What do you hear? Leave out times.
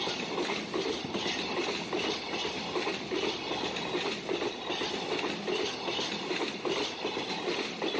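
Container freight train passing close at speed, its wagon wheels clattering rhythmically over the rail joints.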